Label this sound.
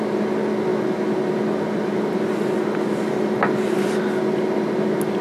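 machine hum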